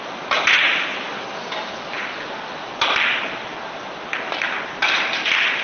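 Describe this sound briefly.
Carom billiard balls and cue clicking during a three-cushion shot.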